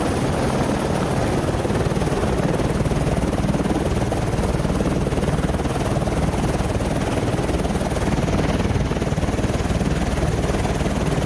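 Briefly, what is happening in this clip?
Helicopter engine and rotor running steadily, loud and unbroken, with the aircraft sitting on the ground before take-off.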